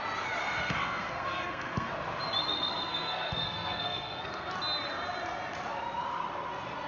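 Indoor soccer in a large echoing hall: players and spectators calling out, a few dull thuds of the ball being kicked, and a referee's whistle blown steadily for about a second and a half around two seconds in, with a short second blast a couple of seconds later.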